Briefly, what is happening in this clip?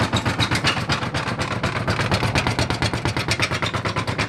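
Arçelik front-loading washing machine spinning.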